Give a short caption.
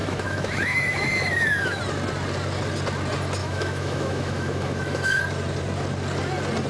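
Miniature park train running with a steady low drone as the cars roll along.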